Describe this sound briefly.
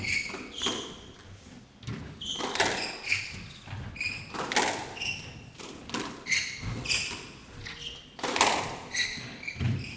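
Squash rally: the rubber ball struck by rackets and smacking off the front and side walls in an irregular run of sharp hits, with short squeaks of court shoes on the wooden floor between strokes.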